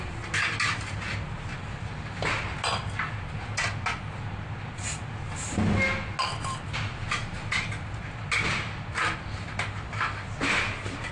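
Irregular metallic clinks, knocks and short scrapes of a metal shower-enclosure frame rail being handled and fitted, with a heavier knock about five and a half seconds in.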